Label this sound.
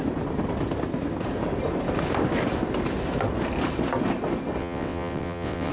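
train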